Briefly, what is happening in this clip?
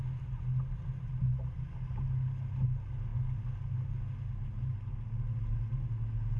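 Bass boat's outboard motor running under way, with water rushing along the hull and wind on the microphone.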